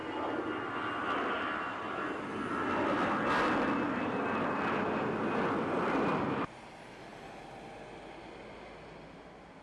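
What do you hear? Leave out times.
Twin-engine Airbus A320-family jet climbing out after takeoff.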